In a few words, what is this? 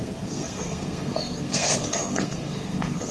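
paper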